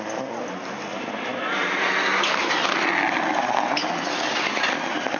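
Peugeot 208 rallycross Supercar engine running hard as the car slides through a dirt corner, with tyre and loose-dirt noise. It gets louder about two seconds in as the car powers out of the turn.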